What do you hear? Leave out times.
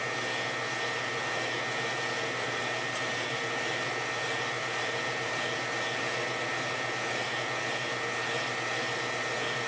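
Harbor Freight metal-cutting bandsaw running under load as its blade cuts through the stock in the vise. The electric motor and blade make a constant whir with a steady high whine.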